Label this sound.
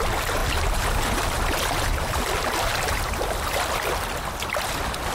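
water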